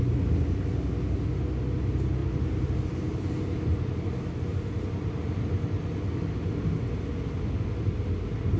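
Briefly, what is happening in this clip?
Cabin noise inside a LiAZ-6213.65 articulated city bus on the move: a steady low engine and road rumble.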